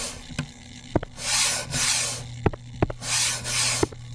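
Scratchy rubbing noise close to the microphone in about six short bursts, with a few light clicks in between.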